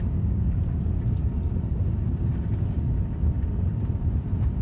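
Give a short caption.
Rolls-Royce Trent XWB turbofan of an Airbus A350 heard from inside the cabin.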